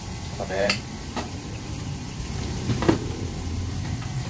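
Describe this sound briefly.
Shower-hose water spraying steadily onto a wet Maine Coon's fur as it is rinsed.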